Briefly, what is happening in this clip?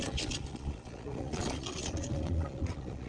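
Snag hooks being handled and worked out of a paddlefish on a metal boat deck: a few sharp clicks and knocks over a steady low rumble.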